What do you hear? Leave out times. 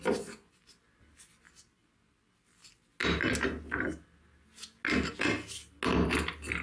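Short bursts of scraping and clattering as tools are handled, including a disc being fitted onto an angle grinder.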